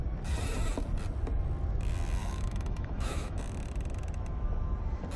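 Large conventional lever-drag trolling reel being cranked against a hooked tuna, its gears and ratchet clicking in uneven spells over a steady low rumble.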